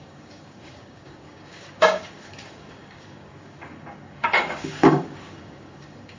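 Sharp knocks and clinks of hard objects being handled and set down: one about two seconds in, then a quick cluster of clatter near the five-second mark, the last hit the loudest.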